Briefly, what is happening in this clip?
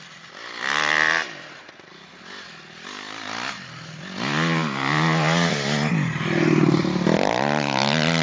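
2009 Honda 250 dirt bike's single-cylinder four-stroke engine revving in repeated bursts as the bike rides through snow, its pitch rising and falling with each burst and dropping back between them.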